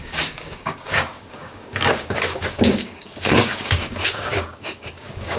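A small wet dog rubbing and scrubbing its face and body along a coarse doormat after a bath: scratchy scuffing strokes at an uneven pace, a few with a soft thump.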